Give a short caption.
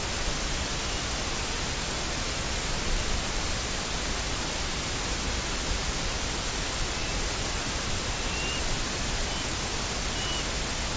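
Loud, steady hiss of static from the eagle nest camera's microphone feed, with a few faint, short, high chirps.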